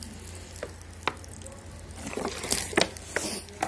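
Scattered light clicks and taps at irregular intervals, growing more frequent in the second half, over a low steady hum.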